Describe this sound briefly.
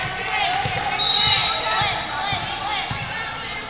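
Volleyball play on a hardwood court in a large, nearly empty gym: players shouting and calling to each other, sneakers squeaking and the ball being struck.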